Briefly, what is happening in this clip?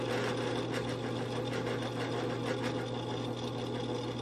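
Drill press motor running steadily while a 1/8-inch tap drill bores out a 3/32-inch pilot hole in a stainless steel bolt release button, lubricated with cutting oil.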